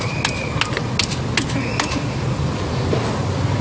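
A run of sharp, evenly spaced clicks, about two and a half a second, that stops about two seconds in, over a steady low room hum.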